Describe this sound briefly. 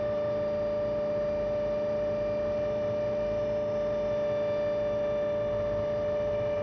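Light helicopter heard from inside the cockpit in flight: its engine and rotor make a steady drone, with a steady, high-pitched whine running over it.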